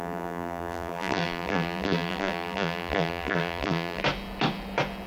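Sharp, evenly spaced ticks, about three a second, beginning about a second in over a low steady hum.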